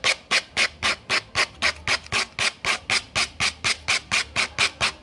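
Sandpaper rubbed rapidly back and forth along the edge of an MDF tray, about six or seven scraping strokes a second, wearing through the satin fabric glued over the edge so that it comes away.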